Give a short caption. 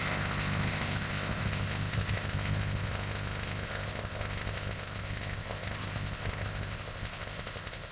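Lycoming O-290 four-cylinder air-cooled aircraft engine running on a test stand with its propeller on its first run after overhaul. It runs steadily.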